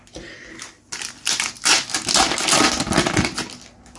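Foil wrapper of a Panini FIFA 365 Adrenalyn XL card sachet crinkling as it is torn open: faint rustling, then a dense run of irregular crackles starting about a second in.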